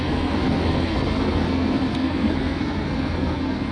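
Steady wash of heavy rain and floodwater, with a car driving through the flooded street.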